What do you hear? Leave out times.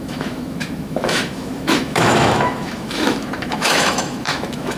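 Heavy prison cell door being worked: a string of clanks and knocks from the door and its bolts.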